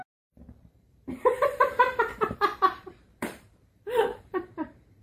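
A person laughing in quick bursts, with a sharp click about halfway through.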